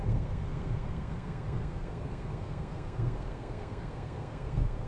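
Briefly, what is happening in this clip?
Flight-deck noise of a Boeing 737NG taxiing at low speed: a steady low rumble and hiss from the idling engines and cockpit airflow, swelling slightly now and then.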